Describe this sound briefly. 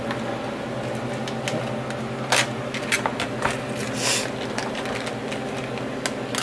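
A metal spoon clicking and scraping against crab shells and a plastic bowl as crab legs and corn are tossed in butter sauce.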